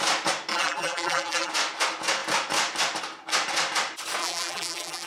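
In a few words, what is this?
chipping hammer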